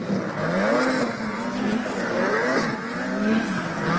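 Snowmobile engine racing along the track, revving up and down several times in rising and falling whines.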